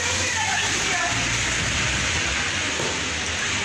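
Steady outdoor hiss of wet snow falling on a street, with a low wind rumble on the microphone and faint voices early on.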